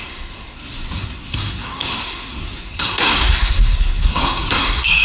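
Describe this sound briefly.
Squash ball being struck and hitting the court walls and floor.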